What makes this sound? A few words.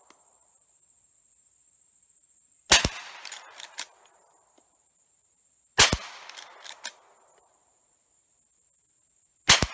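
rifle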